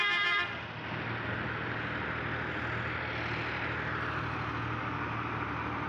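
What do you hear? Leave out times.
Tractors and road traffic passing, a steady wash of engine and road noise.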